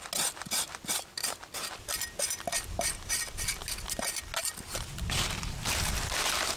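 Large knife scoring a big catfish on a woven basket: a quick run of short sharp clicks and taps as the blade cuts the skin and knocks the basket. It ends with a couple of longer scraping sounds near the end.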